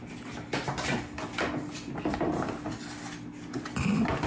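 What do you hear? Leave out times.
Old Maid playing cards being handled, drawn and laid down on a wooden table.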